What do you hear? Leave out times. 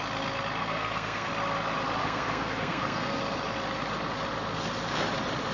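John Deere six-cylinder diesel tractors with open straight-pipe exhausts, running under load across several shots. First comes the engine of a tractor pulling a loaded tri-axle trailer, its pitch shifting.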